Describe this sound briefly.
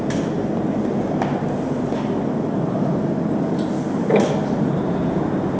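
Steady low room noise with a few faint, scattered clicks and knocks.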